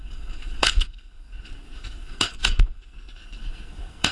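Shotgun shots: about five sharp reports, one about a second in, a quick run of three around two and a half seconds, and one near the end, over low wind rumble.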